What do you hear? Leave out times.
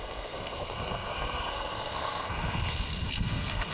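Radio-controlled model airplane's motor and propeller whining faintly as it flies low.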